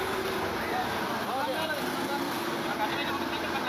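A vehicle engine running with a steady hum, under people talking.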